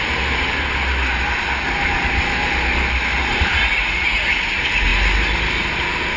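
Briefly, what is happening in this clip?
Go-kart engine running under load as the kart laps the track, its pitch rising and falling with the throttle through the corners, with a steady rushing noise over it.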